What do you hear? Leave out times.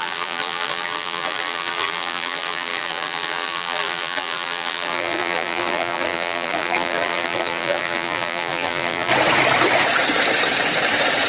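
Shallow stream water running over rocks: a soft, even rush with a few faint sharp clicks.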